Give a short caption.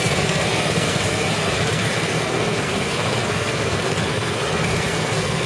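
Small engine of a replica antique ride car running steadily, slowly fading as the car drives away along its track.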